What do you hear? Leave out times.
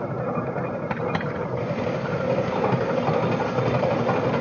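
Steam traction engine running steadily as it drives slowly past.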